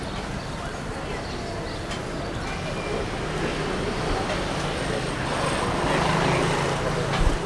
Soundscapes > Urban
20251114 PlacaAllende Birds Cars Humans Complex
Urban Ambience Recording in collab with Coves del Cimany High School, Barcelona, November 2026. Using a Zoom H-1 Recorder.
Birds, Cars